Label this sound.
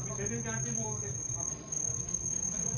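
cricket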